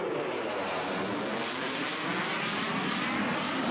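F-16 fighter jet passing overhead, its jet engine noise loud and steady with a slowly sweeping, phasing tone as it goes by.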